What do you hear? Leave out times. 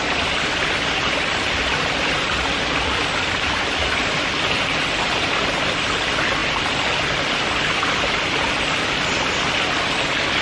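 Steady outdoor background noise: an even, soft rushing hiss with no distinct events.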